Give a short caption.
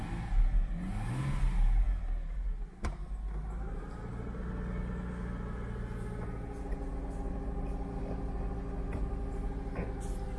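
Nissan Skyline R32's engine being started: a few short beeps.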